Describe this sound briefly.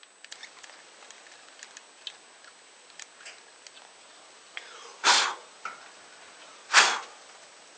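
Light scattered clicks and taps of hand tools and a steel knife part being worked at the bench.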